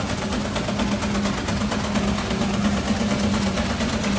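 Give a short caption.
Steam traction engine working under load as it pulls a weight-transfer sled.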